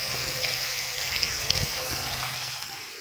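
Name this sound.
running water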